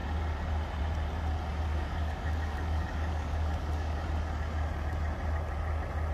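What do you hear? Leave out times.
Heavy diesel semi-truck engine idling, a steady low drone.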